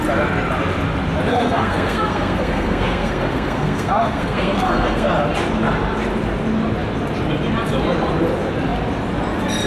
Berlin, Kotti, Bodegga di Gelato - the city, the country & me: in front of bottega del gelato
guests of the bottega ordering ice cream, passers-by
the city, the country & me: august 27, 2012